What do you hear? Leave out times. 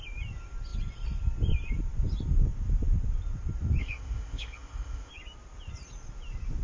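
Small songbirds chirping: many short, quick chirps scattered throughout. Underneath, the loudest sound is an uneven, gusty rumble of wind on the microphone.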